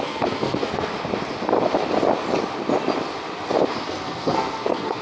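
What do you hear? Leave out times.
Street traffic of trucks and cars moving along the road.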